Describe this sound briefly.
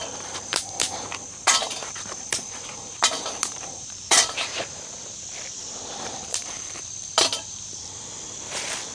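Scattered sharp clicks and knocks of gear being handled.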